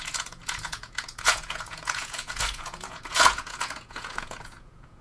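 Foil wrapper of a Panini Select basketball card pack crinkling and tearing open in the hands. It is a run of irregular crackles with louder rips about one and a half and three and a half seconds in, and it dies down shortly before the end.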